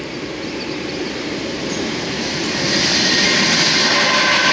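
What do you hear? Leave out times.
A BNSF freight train approaches and passes below.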